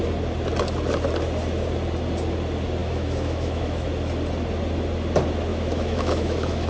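Steady low hum in a workshop, with a few light clicks and knocks from tools and parts being handled.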